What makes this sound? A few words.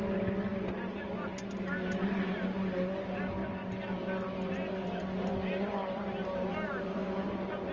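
hydroplane engine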